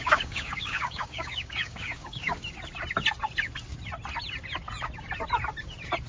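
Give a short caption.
A flock of white broiler chickens and red hens clucking while pecking at feed, many short calls overlapping in a continuous run.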